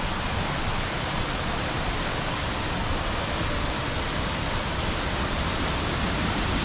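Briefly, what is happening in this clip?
Steady rush of water from the Kannon Falls' river and waterfall, an even, unbroken noise.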